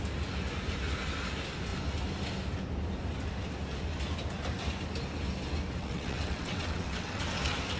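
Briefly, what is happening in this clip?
HO-scale model passenger train running past on its track: a steady rumble of small metal wheels rolling over the rails.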